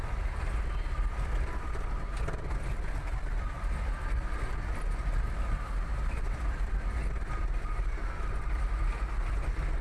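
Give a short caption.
Dump truck's diesel engine running steadily, a loud low rumble with road noise, heard from the cab.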